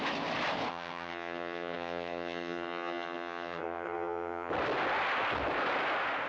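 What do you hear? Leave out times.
Military jet aircraft flying past, their jet engines making a loud, continuous noise that swells and fades.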